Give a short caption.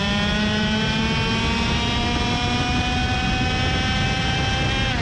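Two-stroke racing kart engine heard from onboard.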